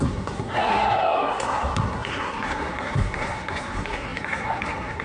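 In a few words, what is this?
badminton rally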